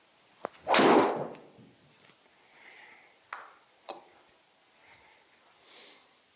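A driver striking a golf ball off a tee: one loud, sharp crack about half a second in that rings briefly in the small room. Two quieter clicks follow a few seconds later.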